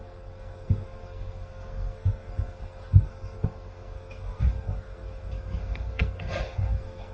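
Puppies scuffling and tumbling on a cushion pad on a wooden floor: irregular soft thumps and a few light clicks, with a short breathy noise near the end, over a steady low hum.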